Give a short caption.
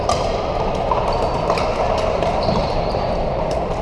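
Steady din of a large indoor hall full of pickleball games, with frequent sharp pops at irregular intervals from paddles hitting plastic balls on the nearby and distant courts.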